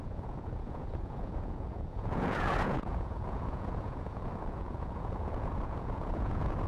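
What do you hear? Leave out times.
Wind buffeting the camera microphone on a mountain bike riding fast on an asphalt road: a loud, steady low rumble that swells in several stronger gusts.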